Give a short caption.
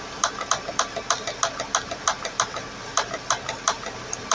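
Repeated clicking of a computer pointer button, stepping a date forward one click at a time.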